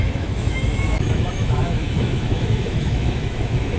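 Steady rumble of a moving passenger train, its wheels and coaches running on the track, heard from on board, with faint voices mixed in.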